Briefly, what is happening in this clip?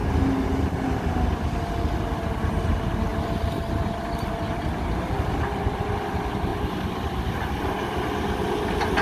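Caterpillar hydraulic excavator working as it loads a dump truck with soil: its diesel engine runs steadily under load, with a whining tone that rises and falls a few times as the boom, arm and bucket move.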